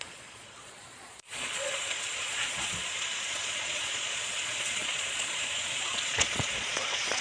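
Minced garlic sizzling in melted butter in a pan: faint at first, then a steady sizzle from about a second in, with a few light clicks of a metal spatula against the pan near the end.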